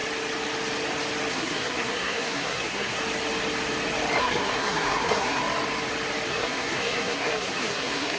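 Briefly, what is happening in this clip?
Fellows Hydrostroke FS 400-125 CNC gear shaper under power, giving a steady mechanical hum with two steady low tones and no stroking rhythm.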